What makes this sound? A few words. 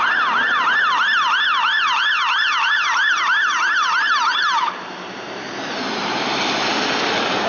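siren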